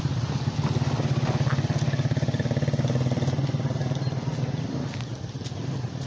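Small motorcycle engine running steadily at cruising speed, a low pulsing hum with road and wind noise, easing off slightly past the middle.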